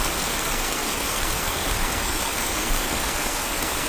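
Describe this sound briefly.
Heavy rain pouring onto a wet road and roofs, a steady dense hiss.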